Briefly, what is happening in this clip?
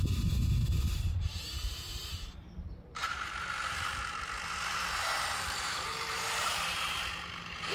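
Electric motors of a radio-controlled Huina wheel loader whining in several spells with short pauses, their pitch gliding up and down as the lift arm raises and tilts the bucket.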